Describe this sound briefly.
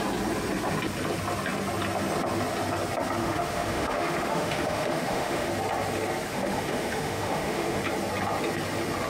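H0e narrow-gauge model train, a small Posch C50 model diesel locomotive with wagons, running on the layout track: faint, irregular clicking of its wheels over rail joints and points, a few clicks louder than the rest, over a faint steady hum.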